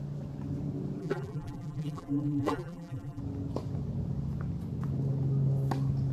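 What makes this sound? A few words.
tennis ball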